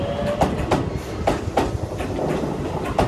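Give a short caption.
Keisei 3700-series electric commuter train running close past: its traction-motor whine rises in pitch as it gathers speed, and its wheels click over the rail joints in a steady rhythm.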